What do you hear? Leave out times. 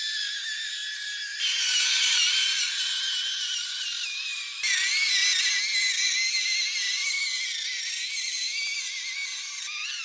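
Small electric motor and gearbox of a 1:24-scale FMS FCX24 Unimog 421 RC crawler whining, the high pitch wavering up and down with throttle.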